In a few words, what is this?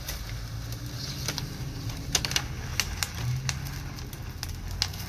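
plastic film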